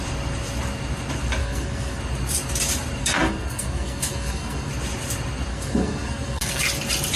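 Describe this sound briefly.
Tap water running at a stainless-steel kitchen sink as green onions are rinsed, with a few knocks and clatters of things set down, over a steady low hum.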